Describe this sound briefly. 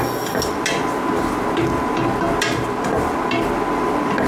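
Chopped onion, shallots, garlic and ginger sizzling in oil in a metal pan.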